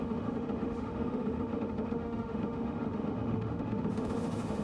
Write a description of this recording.
Next the sound of the malt mill grinding the malt. Heinerscheid, Cornelyshaff, Brauerei, Schrotmühle mit Malz, Dann das Geräusch von der Schrotmühle, die das Malz mahlt. Heinerscheid, brasserie, remplissage du malt, Son suivant : le malt moulu dans le moulin.